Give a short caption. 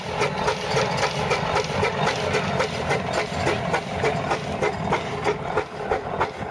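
Fowler steam ploughing engine working, its exhaust beating in a steady rhythm as it winds in the steel plough cable on its drum.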